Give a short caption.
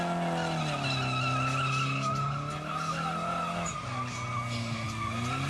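Drift cars' engines revving hard while the rear tyres squeal and slide.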